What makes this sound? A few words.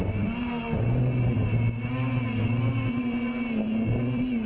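quadcopter drone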